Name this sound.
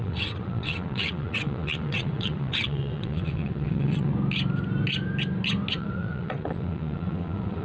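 hand file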